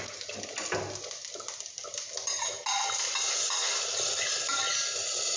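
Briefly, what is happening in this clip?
Curry leaves and dried red chillies sizzling in hot coconut oil in a small steel tempering pan, with a few metal clinks of tongs on the pan.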